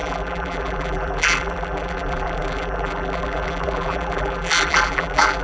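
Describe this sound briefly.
Cutlery clinking against ceramic plates as people eat: a few scattered clinks.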